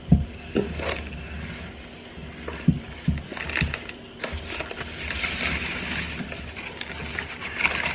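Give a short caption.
Air-fryer-toasted cornstarch chunks being crumbled by hand and chewed.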